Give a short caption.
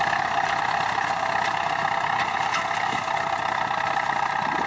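Ford 6610 tractor's four-cylinder diesel engine running steadily while ploughing a paddy field.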